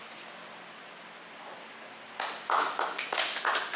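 Hands clapping: a short, irregular run of sharp claps that starts about two and a half seconds in.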